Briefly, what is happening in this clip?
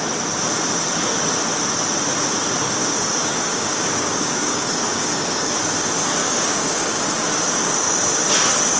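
CNC lathe turning a large steel roll, the tool cutting steel, with a steady high whine over the machine's running noise.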